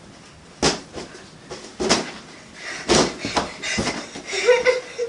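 Rubber balloons being kicked along a hallway: a string of sharp slaps and thumps, about one a second at first and then quicker, the loudest about halfway through. Near the end a short, held squeaky sound.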